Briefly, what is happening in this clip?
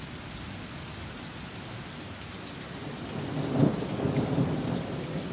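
Heavy rain pouring in a thunderstorm, with long low rolls of thunder swelling in and out.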